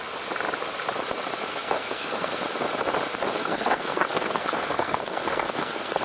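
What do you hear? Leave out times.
Motorcycle-with-sidecar engine running as the rig rides up the street and approaches.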